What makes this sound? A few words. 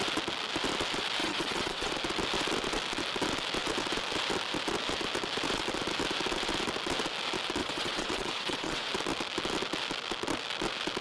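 fireworks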